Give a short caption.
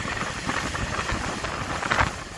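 Freight train of loaded hopper wagons rolling past.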